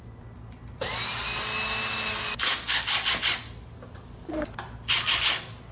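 Cordless drill spinning up and running steadily for about a second and a half, driving a screw out of the wooden end plug of a cardboard shipping tube. Then come bursts of light knocks and rattles as the wooden plug is worked loose and pulled out of the tube.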